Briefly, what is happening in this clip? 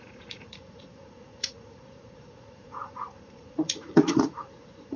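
Light clicks and knocks of hands handling wooden nunchaku sections while working a paracord knot down into the hole.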